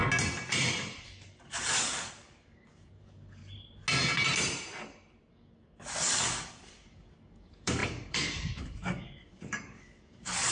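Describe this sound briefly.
Lengths of steel angle iron handled and laid into a steel frame on a metal workbench.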